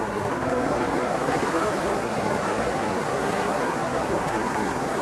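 Fast river rapids rushing steadily, an even wash of whitewater noise.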